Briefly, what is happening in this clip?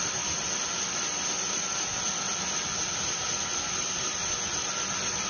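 Horizontal bandsaw mill running and cutting through a teak beam: a loud, steady machine sound with a high whine over the motor.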